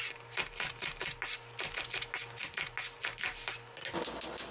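Chef's knife slicing cheongyang chili peppers on a plastic cutting board: quick, even knife taps, about five a second, stopping about four seconds in.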